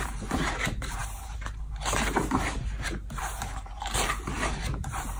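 Paper pages of an album photo book rustling and scraping as they are handled and turned by hand.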